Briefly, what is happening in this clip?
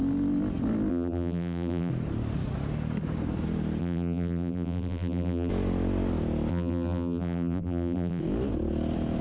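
KTM 250 SX two-stroke motocross engine heard from a camera mounted on the bike, revving up hard and dropping off again and again through the corners and straights of a lap.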